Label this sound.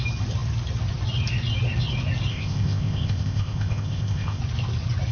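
bird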